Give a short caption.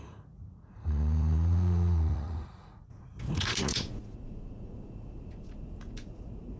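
A person snoring.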